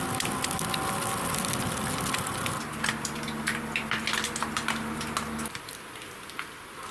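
Wood fire crackling and popping in a homemade barrel tandoor, burning under a new cast-iron kazan that is being heated to burn off its factory coating. Irregular sharp pops run throughout over a faint steady hum that stops about six seconds in.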